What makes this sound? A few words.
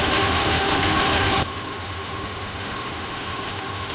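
machine hum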